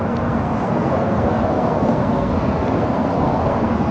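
Steady road traffic noise: an even, continuous rumble with no distinct events.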